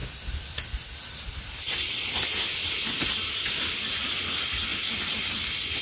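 Insects calling in a steady, high, buzzing chorus that grows louder about two seconds in, with a few faint low knocks beneath.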